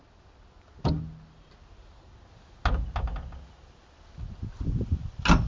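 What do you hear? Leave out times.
The cab door of a JCB 3DX backhoe loader being handled and shut: a string of metallic knocks and clunks.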